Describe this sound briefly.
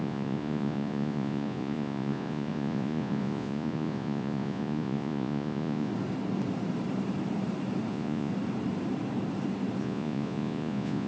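Steady cabin noise inside an Airbus A319 airliner on approach: jet engine and airflow noise with a constant low hum, heard from a window seat beside the wing.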